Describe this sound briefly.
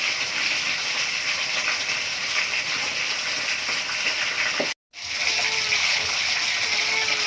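Fish frying in hot oil in a wok, a steady sizzle.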